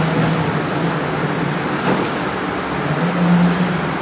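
Steady low hum of room noise, with a few short scraping strokes of chalk on a blackboard as lines are drawn.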